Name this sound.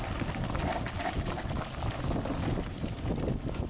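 wind noise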